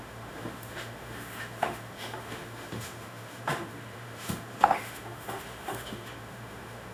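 Scattered light clinks and taps of dishes and kitchen utensils, roughly one a second, the loudest nearly five seconds in, over a steady low hum.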